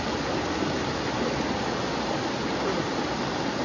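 Hill stream cascading in small falls over boulders: a steady, unbroken rush of water.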